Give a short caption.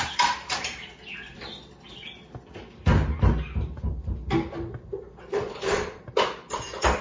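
Dishes, pots and utensils clattering on and off in a kitchen, in short irregular runs of clinks and knocks.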